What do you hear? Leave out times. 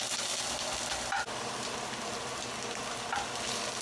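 Diced red onions sizzling in olive oil in a frying pan as a wooden spoon stirs them, with scattered taps of the spoon on the pan.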